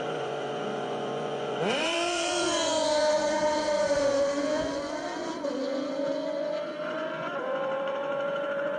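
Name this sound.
motorcycle engine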